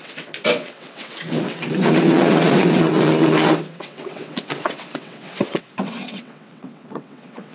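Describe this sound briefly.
Casters of a Powermatic 60A jointer's mobile base rolling across a concrete floor: a rumble in two stretches.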